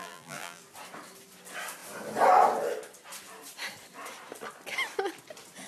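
A boxer dog barks once, loudly, about two seconds in, with a short whine near the end.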